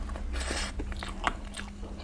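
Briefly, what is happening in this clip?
Close-miked eating of stir-fried instant noodles: wet chewing with small mouth clicks, broken by several short hissing slurps as strands are sucked in.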